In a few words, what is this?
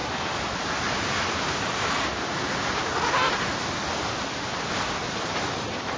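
wind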